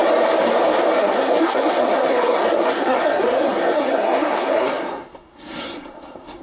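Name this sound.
turntable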